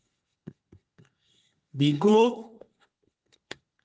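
Stylus tapping and writing on a tablet's glass screen: a few faint taps, then one sharper click near the end.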